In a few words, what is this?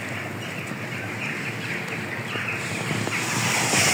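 leaves rustling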